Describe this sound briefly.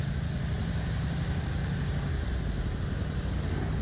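Off-road side-by-side and ATV engines running on a muddy trail.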